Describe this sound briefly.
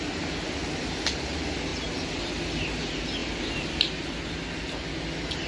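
Steady hum of a vehicle engine running amid street noise.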